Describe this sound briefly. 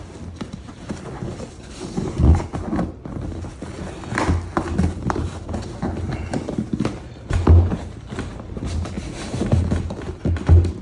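Handling sounds of a vinyl seat cover being pulled and smoothed over a motorcycle seat's foam and plastic base on a workbench: irregular knocks and thuds.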